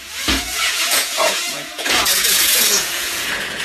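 Small Holy Stone toy drone crashing indoors: sharp knocks about half a second and a second in as it strikes and falls, then a louder rattling clatter lasting about a second, starting about two seconds in.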